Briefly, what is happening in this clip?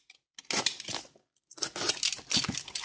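A tape-wrapped cardboard box being cut and torn open with a utility knife: irregular scrapes, rips and crinkles of packing tape and cardboard.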